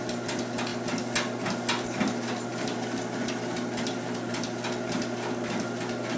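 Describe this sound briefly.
Electric treadmill motor and belt running with a steady hum, while a dog trots on the belt, its paws and claws making irregular clicks and pats.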